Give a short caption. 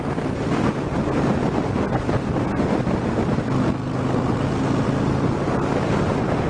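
2013 Harley-Davidson Sportster 72's air-cooled 1200 cc V-twin engine running steadily while riding, with wind rushing over the helmet microphone.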